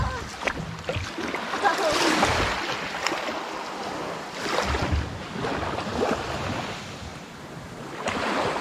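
Small waves washing onto a pebble beach, swelling and fading every two to three seconds, with wind rumbling on the microphone.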